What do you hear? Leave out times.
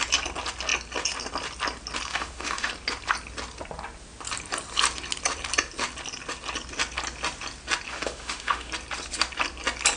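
Close-miked chewing of a large mouthful of noodles and kimchi: continuous wet smacking and squishing mouth sounds.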